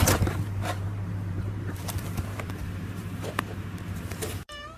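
A loud knock or bump right at the start, then faint scratching and rustling with a few small clicks over a low hum.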